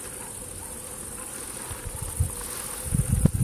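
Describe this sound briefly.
Insects chirring steadily and high-pitched in the summer grass and field.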